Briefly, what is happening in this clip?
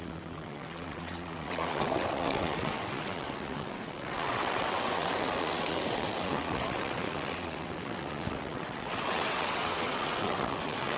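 Small waves breaking and washing over shoreline rocks, surging several times, with wind buffeting the microphone.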